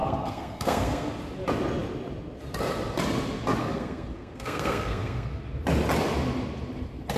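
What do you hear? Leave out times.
Badminton racquets hitting a shuttlecock in a rally.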